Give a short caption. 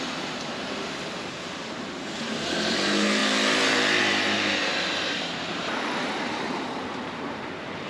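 Street traffic with several vehicles passing one after another.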